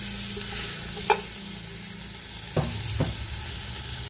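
Rib pieces sizzling in hot oil in an aluminium pressure cooker as they are seared brown, with three short knocks of a utensil against the pot as pieces are lifted out. The sound cuts off suddenly near the end.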